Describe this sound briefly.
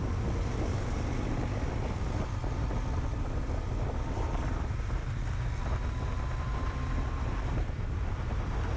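Wind buffeting the microphone of a moving motorcycle, over the running of a Yamaha MT-09's three-cylinder engine.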